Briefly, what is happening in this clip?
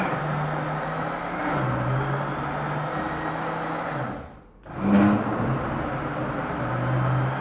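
A steady motor hum whose pitch shifts a few times.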